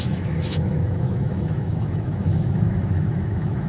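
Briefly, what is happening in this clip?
Steady low rumble of a car driving, heard from inside the cabin, with a few light clicks.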